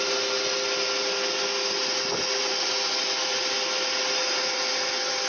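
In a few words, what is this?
CNC router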